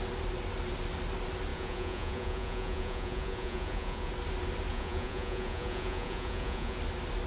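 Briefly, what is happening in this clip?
Steady drone of the Mega Smeralda ferry's machinery heard on the open deck: a constant low rumble with a hum of several steady tones under a rushing hiss.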